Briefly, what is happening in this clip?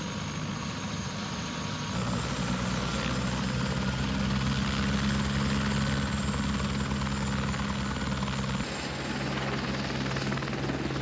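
Airbus AS350 Squirrel helicopter running on the ground at idle, with a steady turbine whine over rotor noise.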